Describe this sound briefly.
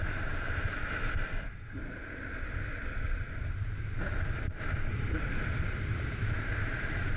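Wind rushing over the microphone of a camera on a fast descent, with the steady rumble and scrape of a snowboard or skis running over groomed corduroy snow.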